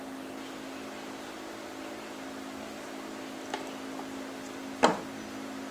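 A small metal square knocks once, sharply, against a turned wooden barrel on the table saw top about five seconds in, after a lighter click about a second earlier. A steady low hum runs underneath.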